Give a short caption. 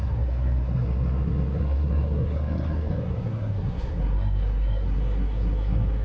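Scania truck's diesel engine running steadily while driving, heard inside the cab.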